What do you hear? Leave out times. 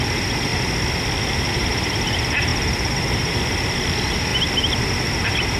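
Steady high insect drone with scattered short bird calls on top, over a low rustling background.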